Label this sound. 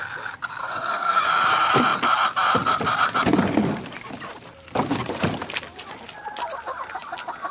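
chicken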